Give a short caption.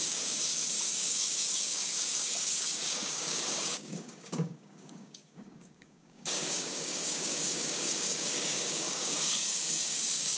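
Water spraying from a pistol-grip garden hose nozzle onto a granite slab, rinsing crappie fillets and scales off the stone.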